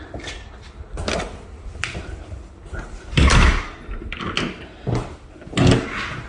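A door being opened and handled: a string of latch clicks and knocks, the loudest a thump about three seconds in.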